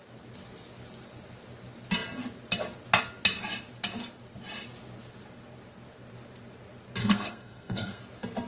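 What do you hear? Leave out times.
Metal spatula scraping and knocking against a cast iron skillet in irregular bursts as the cheesesteak filling is scooped out, over a faint steady sizzle of the hot pan juices.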